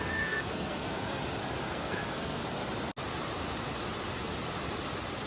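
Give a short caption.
White-water rapids of the Lohit River rushing below, a steady, even roar of fast water.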